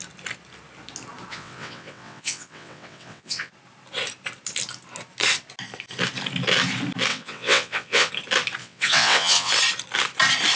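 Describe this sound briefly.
Close-miked eating: crunching and chewing of cabbage kimchi, mixed with a wooden spoon scooping broth-soaked rice from a metal pot. The sounds come as irregular wet clicks and crunches.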